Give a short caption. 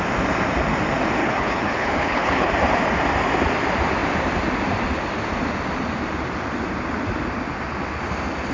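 Small waves breaking and washing up a round-pebble (mongdol) beach.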